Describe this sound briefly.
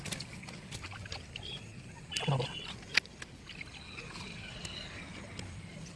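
Hands squeezing and kneading a heap of wet flour-and-bran fishing bait dough on a rock, with small scattered squelches and clicks over a steady low rumble.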